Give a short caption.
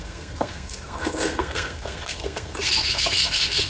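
A person slurping glass noodles and sipping spicy soup from a plastic bowl.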